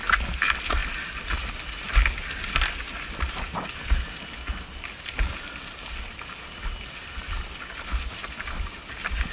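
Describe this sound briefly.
Mountain bike rolling slowly over a rocky, leaf-covered dirt trail: irregular clicks, knocks and rattles from the bike, over a low uneven rumble.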